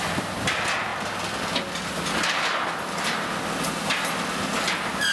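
Menck M154 cable excavator working as a wrecking-ball crane: its engine runs steadily under a noisy clatter of demolition, with several sharp knocks and crashes of rubble. A high-pitched squeal sets in near the end.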